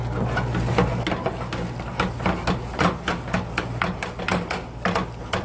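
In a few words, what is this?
spoon stirring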